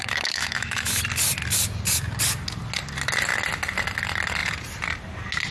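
Aerosol spray-paint can spraying black paint in a series of short hisses, with one longer spray of about a second near the middle.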